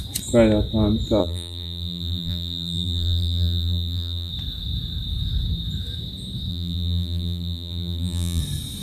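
Crickets trilling steadily in one high, unbroken tone.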